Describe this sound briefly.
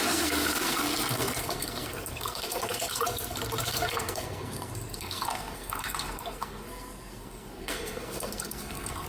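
Wall-hung Royal Doulton toilet pan flushing from a concealed high-level cistern.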